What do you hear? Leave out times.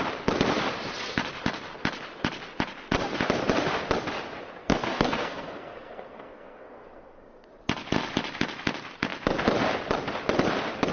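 Aerial fireworks bursting overhead.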